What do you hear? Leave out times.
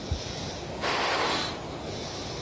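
A 24-inch clear latex balloon being blown up by mouth: four breathy puffs.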